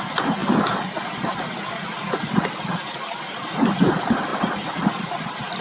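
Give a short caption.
Male lion chewing on a warthog carcass: irregular crunching bites.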